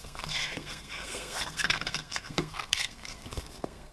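Pages of a CD lyric booklet being turned by hand: paper rustling and crackling with small sharp clicks. It dies down near the end.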